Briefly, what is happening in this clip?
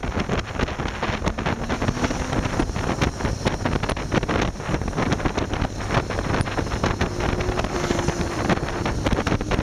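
Heavy wind buffeting on a motorcycle-mounted microphone at road speed, with the motorcycle's engine running steadily underneath.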